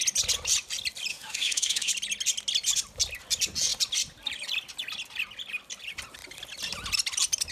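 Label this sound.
budgerigar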